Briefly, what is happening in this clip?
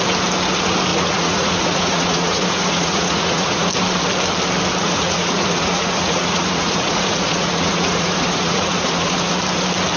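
Steady rain, an even patter of drops with no change in strength. Underneath it runs a constant low tone, a sustained frequency tone mixed in for headphone listening.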